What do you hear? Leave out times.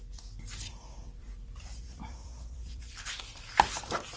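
A hardcover picture book being opened on a table and its pages turned: soft paper rustles and small taps.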